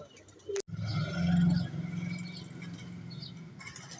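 Birds chirping over a loud, low, steady rumble. The rumble is loudest about one and a half seconds in and eases afterwards. The sound cuts out briefly just before a second in.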